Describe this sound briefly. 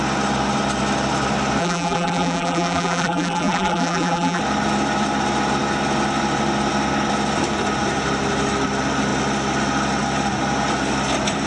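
New Holland Boomer 40 compact tractor's 41 hp Mitsubishi diesel engine running steadily as the tractor is driven and its loader worked.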